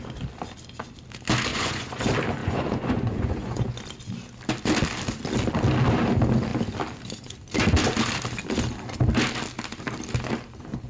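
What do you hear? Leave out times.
Blocks of Cap gym chalk crushed and crumbled between the hands, an irregular run of crunches with soft powdery grinding between them.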